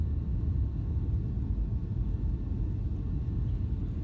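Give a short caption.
Cabin noise of a Boeing 757-200 rolling out on the runway after touchdown, with the wing spoilers up: a steady low rumble with a faint steady whine above it.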